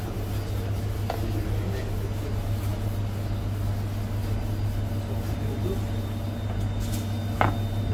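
Steady low mechanical hum with a knife clicking on a plastic cutting board twice as a boiled egg is sliced, the sharper click near the end.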